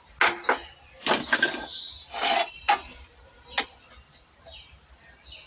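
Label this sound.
wire cutters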